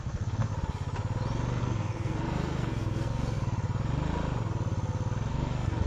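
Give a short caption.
An engine running steadily, its pitch wavering up and down a little.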